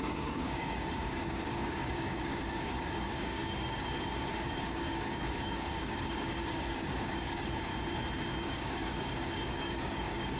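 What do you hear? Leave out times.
Diesel and electric locomotives standing coupled with their machinery running: a steady mechanical drone from the WDG4 diesel's idling engine and the WAG-9 electric.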